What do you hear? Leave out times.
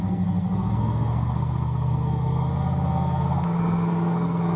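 Car engine running hard at high revs, its pitch changing in steps like gear shifts during a street race.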